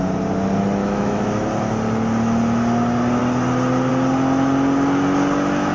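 BMW 335i's twin-turbo 3.0-litre straight-six (N54) at wide-open throttle on a chassis dyno. The engine climbs steadily in one unbroken rising pull from about 3,500 to nearly 6,000 rpm.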